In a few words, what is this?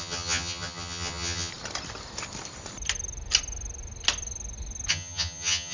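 abacus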